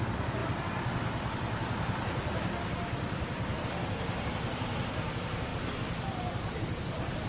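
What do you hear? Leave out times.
Tropical forest ambience.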